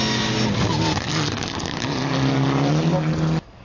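Mitsubishi Lancer Evolution X rally car's turbocharged four-cylinder engine revving hard on a dirt stage. There is a quick run of cracks about a second in. The pitch drops at a gear change about two seconds in and then climbs again. The engine sound cuts off abruptly shortly before the end.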